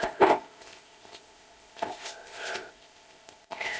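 A few faint, short handling sounds, soft taps and rustles, with near silence between them; the sound drops out abruptly shortly before the end.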